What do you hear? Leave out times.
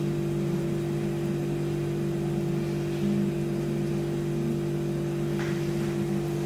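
Steady low hum of a few held tones, unchanging throughout.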